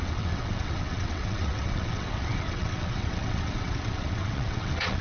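Car engines rumbling at low speed as a line of custom and classic cars crawls past. A single sharp click sounds near the end.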